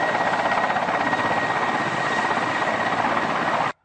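Mil Mi-17 helicopter flying just above the ground: steady, loud rotor and turbine noise with a thin, constant high whine.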